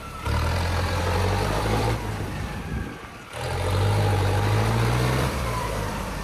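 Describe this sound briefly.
Diesel engines of a Mahindra Arjun tractor and a JCB 3DX backhoe loader running under load in mud and water.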